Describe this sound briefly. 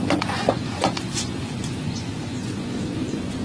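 Light handling noise.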